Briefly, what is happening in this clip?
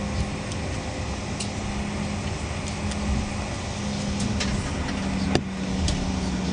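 Cabin noise of a Bombardier CRJ900 taxiing, heard from inside: its rear-mounted turbofan engines at low taxi thrust give a steady hum over a low rumble. Scattered light clicks and rattles run through it.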